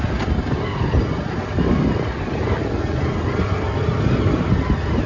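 A vehicle on the move: steady engine and road noise, with an even rumble and hiss throughout.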